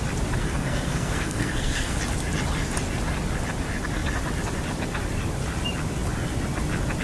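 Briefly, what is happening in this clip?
Ducks giving short, scattered quacks over a steady low rumble.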